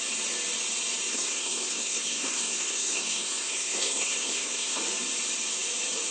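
Tap water running steadily into a sink, with a couple of faint light knocks about four and five seconds in.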